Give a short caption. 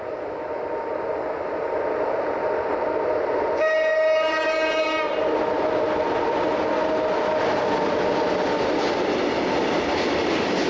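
Freight train of tank wagons, hauled by an electric locomotive, passing through the station.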